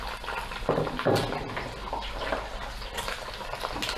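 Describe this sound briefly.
Boiled mutton pieces frying in hot oil in a clay handi, with a steady sizzle, while a spatula stirs and scrapes them against the earthenware pot.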